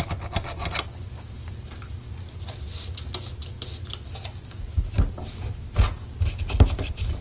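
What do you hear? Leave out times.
Close scratching and rubbing of hand-cleaning Smith Corona Silent typewriter parts: a microfibre cloth wiping the keys, and a thin metal tool scraping grime off the edge of a felt-lined metal panel.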